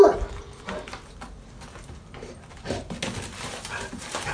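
A hound's bay ends just as the sound begins; from about three seconds in comes the scratchy, scattered noise of the hound digging in dry dirt with its paws.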